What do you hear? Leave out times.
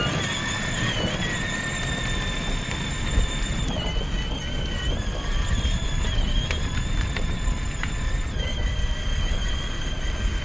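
Electric drive motors and gearboxes of a 24V ride-on toy Toyota Hilux whining at a high, steady pitch as it drives, the pitch shifting a few times, over the low rumble of its plastic wheels rolling on pavement.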